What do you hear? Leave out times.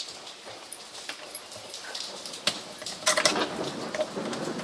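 Handling noise from a car radio unit being worked on at a bench: scattered clicks and taps of metal parts and tools.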